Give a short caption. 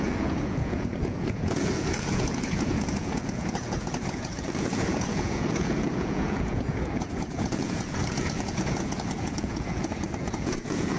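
Fireworks display going off: a dense, unbroken run of bangs and crackles from many shells and rockets fired at once.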